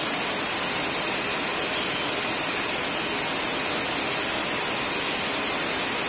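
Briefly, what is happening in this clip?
Steady hiss of a compressed-air blast clearing chips while a Deckel FP4A milling machine cuts 4140 steel with an 8 mm roughing end mill on an adaptive toolpath.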